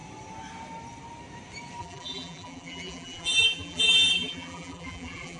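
Vehicle horn sounding two short toots in quick succession about three and a half seconds in, over a steady street hum.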